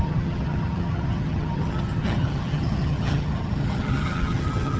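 Passenger coaches of a departing train rolling slowly past: a steady low rumble of wheels on rail, with two clicks about a second apart as wheels cross rail joints, and a thin, faint squeal setting in near the end.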